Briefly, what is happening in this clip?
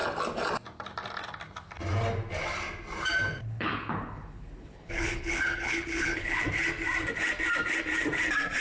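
Workshop hand- and power-tool sounds while shaping a knife handle.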